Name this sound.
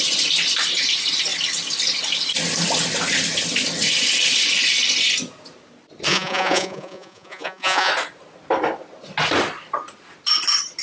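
faucet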